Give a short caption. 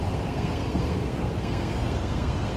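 Steady rush of ocean surf breaking on a rocky shoreline, mixed with wind buffeting the microphone.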